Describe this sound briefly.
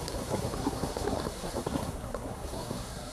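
Wind buffeting the microphone of a 360-degree camera carried on a bicycle ride.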